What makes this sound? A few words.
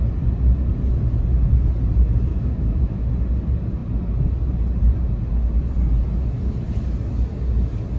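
car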